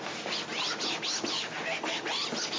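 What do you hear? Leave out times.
Microfiber towel wiping a vinyl boat seat by hand, irregular rubbing strokes with short squeaks of cloth and glove on the vinyl.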